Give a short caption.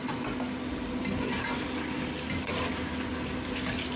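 Potato wedges deep-frying in hot oil in a pot, a steady sizzle.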